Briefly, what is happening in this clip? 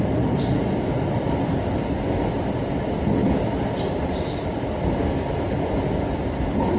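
JR Hokkaido Rapid Airport electric train running, heard from inside the passenger car: a steady low rumble of wheels on rails, with a few louder thumps from the track.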